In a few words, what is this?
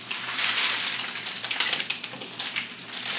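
plastic packaging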